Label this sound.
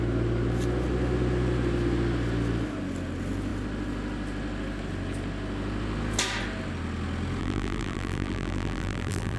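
backhoe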